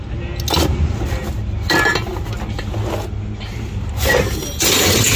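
Small pieces of scrap metal clinking as they are handled in a cardboard box, a few separate clinks. Near the end comes a longer, louder metallic clatter as the scrap is tipped into a steel drum.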